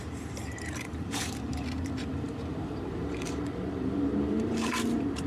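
Eating and drinking noises close to the microphone: wet chewing and mouth sounds, then a drink from a cup, with a sharp click about four and a half seconds in.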